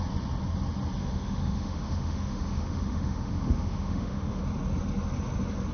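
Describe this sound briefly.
Camping van driving, its engine and road noise heard from inside the cab as a steady low rumble.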